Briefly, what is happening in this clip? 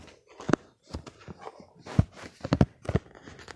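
Irregular knocks, thuds and rustling from cardboard toy boxes and the handheld phone being handled and shifted.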